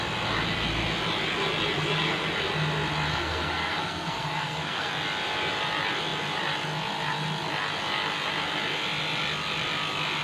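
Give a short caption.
Cordless electric dog clipper running with a steady buzz as it cuts a Shih-tzu's coat.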